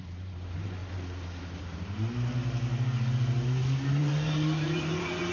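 Jet ski engine accelerating, its pitch climbing in steps and getting louder about two seconds in, then held high as it speeds away.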